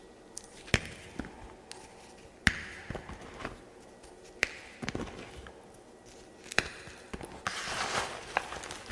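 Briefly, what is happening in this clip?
Blue gym chalk and cloud soap crushed and crumbled by hand, with irregular sharp cracks and snaps.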